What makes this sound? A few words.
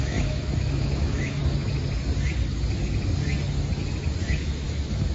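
bird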